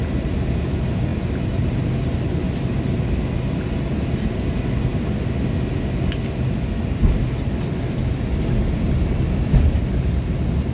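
Steady low rumble of an Airbus A330's cabin on final approach, engine and airflow noise heard from inside the cabin. A sharp click comes about six and a half seconds in, with a couple of dull thumps soon after.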